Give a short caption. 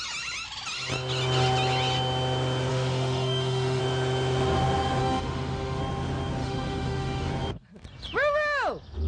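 A burst of quick high bird chirps.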